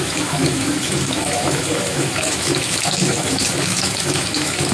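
Nargis kebabs deep-frying in hot oil: a steady sizzle with scattered small crackles and pops.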